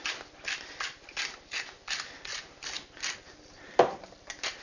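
Hand-twisted salt and pepper mills grinding over a pan, a steady series of crunchy grinding clicks about three a second. A sharper knock comes about four seconds in.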